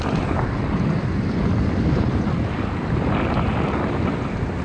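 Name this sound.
wind noise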